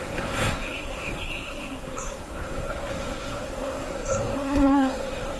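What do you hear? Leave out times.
Mosquitoes whining in a steady high drone around the sleeper's net.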